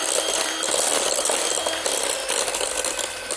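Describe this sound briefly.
Electric hand mixer running with its beaters clattering against a glass bowl as it creams butter and sugar.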